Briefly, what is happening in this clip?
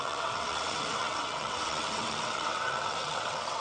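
GMC pickup truck's engine running steadily at low speed as it crawls over a rough trail.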